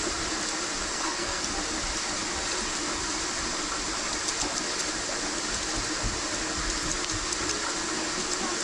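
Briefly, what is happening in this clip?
Water rushing steadily over a steady low hum.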